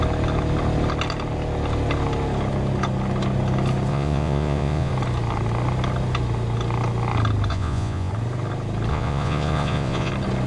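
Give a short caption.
Polaris RZR 570 side-by-side's single-cylinder engine running as it drives a dirt trail, its pitch rising and falling with the throttle.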